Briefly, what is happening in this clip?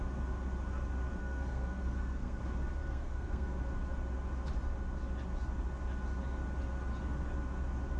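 Interior noise on the upper deck of a double-decker city bus: the engine's steady low rumble with a thin, constant whine above it.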